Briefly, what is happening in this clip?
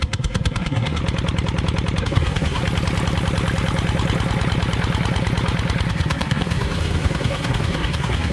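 A small switch clicks.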